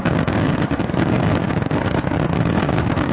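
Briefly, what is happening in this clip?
Daytime fireworks display: aerial shells bursting in a continuous, dense barrage of bangs and crackling, with no pause.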